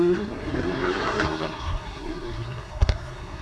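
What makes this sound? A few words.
rally car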